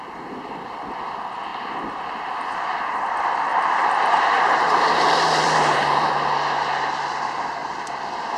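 Rushing vehicle noise that swells to a peak about halfway through, with a low engine hum under it, then eases and rises again near the end.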